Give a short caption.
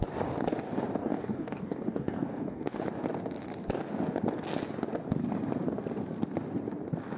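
Many fireworks and firecrackers going off at once in a dense, unbroken crackle of bangs and pops.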